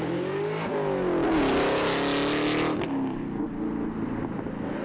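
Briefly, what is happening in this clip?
Sports cars, among them a Ford Mustang and a Chevrolet Camaro, accelerating hard past one after another, engine pitch climbing and dropping back at each upshift.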